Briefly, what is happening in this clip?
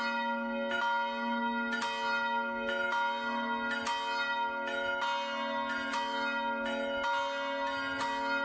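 Full peal of three swinging bronze church bells from the Felczyński foundry (about 150, 260 and 420 kg, struck notes F-sharp, C-sharp and B-flat), their clappers striking in a steady, overlapping jumble with each stroke ringing on. The ringing starts suddenly at full strength.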